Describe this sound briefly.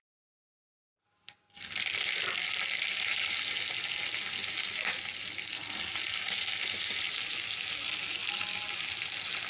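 Seeds and green chilli frying in hot oil in a small tempering pan on a gas burner.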